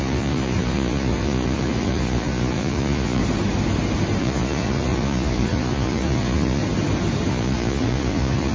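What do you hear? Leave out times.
Steady rushing air noise with a low hum from a ceramic glaze spray booth while a robot arm sprays glaze: the booth's air extraction and the spray gun running continuously.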